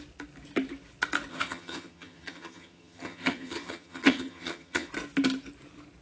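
Plastic water bottle being shaken and handled while paper inserts are worked out of it: an irregular run of clicks, light knocks and paper rustling.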